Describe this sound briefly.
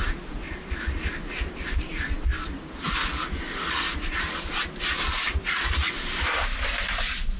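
Paintbrush bristles rubbing over a clay-plastered stove in a run of irregular back-and-forth strokes as it is painted white.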